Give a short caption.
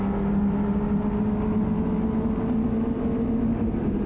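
Kawasaki ZX-10R's inline-four engine at high speed, heard from the rider's seat over rushing wind.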